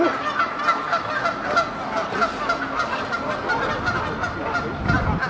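Canada geese honking over and over, a rapid, unbroken run of short calls with a horn-like sound.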